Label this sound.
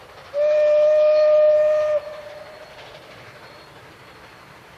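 steam whistle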